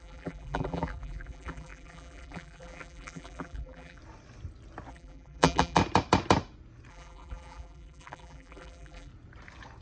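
Spoon stirring thick macaroni and cheese in a stainless steel pot: sticky, wet squelching with small scrapes against the pot. About halfway through comes a quick run of about seven sharp metallic clacks of the spoon against the pot.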